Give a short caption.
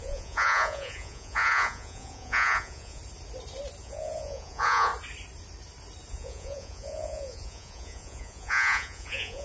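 Hungry pet crow cawing over and over in short, harsh calls.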